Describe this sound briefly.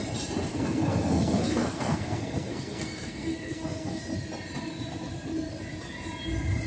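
Freight train of steel gondola cars rolling past, wheels clattering over the rail joints with a faint thin squeal from the wheels.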